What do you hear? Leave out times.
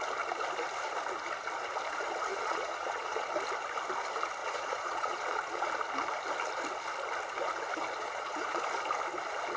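Shallow river running over stones: a steady sound of flowing water that does not change.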